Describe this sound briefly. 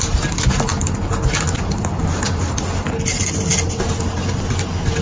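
Light, scattered clicks and taps of cake-decorating tools being handled: a spoon and piping bag working on a cake, over a faint steady hum.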